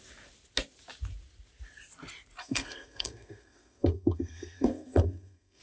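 Handling noise as a JBL EON 712 powered PA speaker is lifted and set onto a tripod speaker stand: a sharp knock about half a second in, another a couple of seconds later, then a cluster of clunks near the end as the speaker is seated on the stand.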